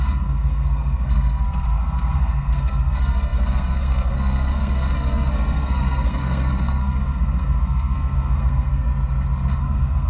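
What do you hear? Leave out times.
Koehring 440 dragline's engine running steadily under load, heard from inside the operator's cab as the drag and hoist are worked.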